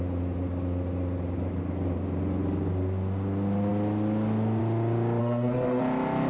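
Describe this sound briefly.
VW Golf Mk1's 1.8 16-valve four-cylinder on twin Weber carburettors with a Supersprint exhaust, heard inside the cabin.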